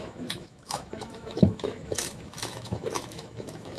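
People chewing and biting into fuchka and moglai, heard as scattered small clicks and mouth sounds, with a brief low sound about one and a half seconds in.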